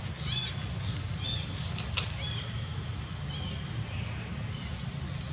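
Forest ambience: short high chirping calls repeating about once a second, a steady thin high whine, and one sharp click a little over one and a half seconds in.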